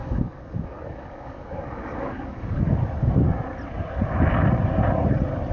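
Eurocopter EC135 air-ambulance helicopter flying overhead; its rotor and engine sound grows louder about two-thirds of the way in. Wind buffets the microphone throughout.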